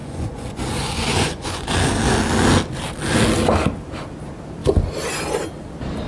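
Kitchen knife slicing through a mango beside the stone on a wooden cutting board: a long rasping cut through skin and flesh that ends in a sharp knock about three and a half seconds in, then a second knock and a short cut about a second later as the cheek comes free.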